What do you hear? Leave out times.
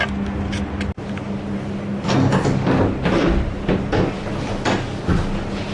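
A switch clicks.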